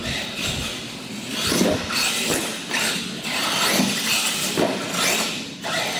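Radio-controlled monster truck driving on a concrete floor, its electric motors whining and repeatedly rising and falling in pitch as the throttle is worked.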